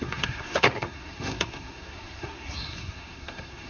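An old Jeep Cherokee XJ fibreboard headliner board scraping and knocking against the roof and trim as it is slid out of the cabin by hand. There are several sharp knocks in the first two seconds, then quieter rubbing.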